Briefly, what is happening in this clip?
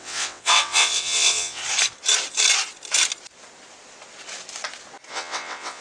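Dry wood being handled and laid in a stone oven: rustling, rubbing and scraping of kindling and split logs.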